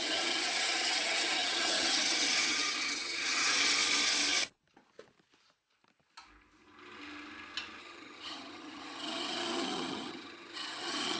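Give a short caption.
Wood lathe running with a steady motor hum while a hand-held turning tool cuts the spinning wooden blank, giving a scraping, shaving hiss that swells and eases as the tool is worked.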